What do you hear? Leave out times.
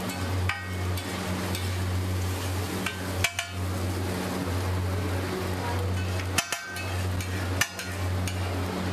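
Metal spatula scraping, chopping and stirring scrambled egg on a large flat iron griddle (tawa), with frying sizzle and about seven sharp clangs of the spatula striking the griddle. A steady low hum runs underneath.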